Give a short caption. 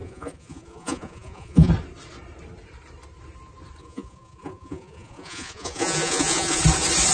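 Water running from a faucet-mounted PUR filter into a stainless steel kitchen sink, a steady splashing with two brief breaks, as the sink fills with soapy water. A few small clicks and knocks come before the water starts and after it stops.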